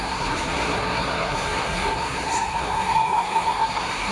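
Tram running past the platform: a steady high whine that rises slightly in pitch over the low rumble of its wheels on the rails.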